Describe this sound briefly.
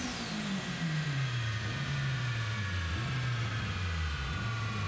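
Turbocharged K20-swapped Honda Civic EG hatchback making a full-throttle dyno pull at about 11 psi of boost.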